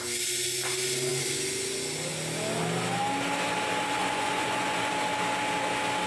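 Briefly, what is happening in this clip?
TIG welding arc from a Miller Dynasty 350 on thin-wall stainless sanitary tubing.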